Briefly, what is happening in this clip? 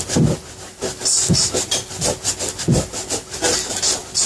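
Bristle paintbrush scrubbing oil paint onto a stretched canvas in quick, irregular back-and-forth strokes, with occasional soft thumps.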